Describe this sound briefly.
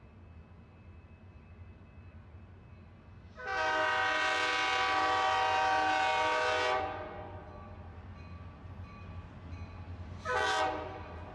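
Wisconsin & Southern diesel locomotive's air horn sounding a series of blasts.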